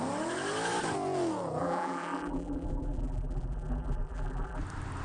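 A car engine revving as the car accelerates hard: its pitch climbs, drops back about one and a half seconds in as at a gear change, climbs again, then settles. A deep, loud engine rumble follows.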